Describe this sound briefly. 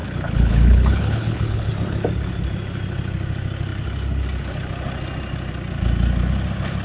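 Land Rover Defender 110's TD5 five-cylinder turbo-diesel working at low speed while crawling up a rocky creek bed through a muddy pool, the revs rising and falling in surges.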